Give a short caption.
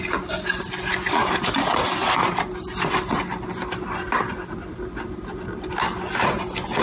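Hands handling a cardboard phone box and its paperboard inserts: rubbing, sliding and scraping with sharp taps and clicks.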